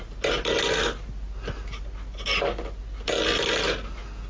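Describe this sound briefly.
Stainless steel pet bowl pushed and knocked across a wooden floor by a cat's paw: about a dozen short, irregular metallic scrapes and clanks.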